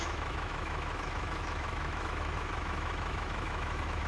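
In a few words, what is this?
truck engine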